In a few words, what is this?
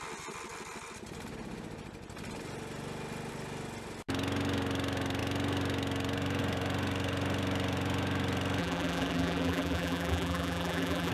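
lawn mower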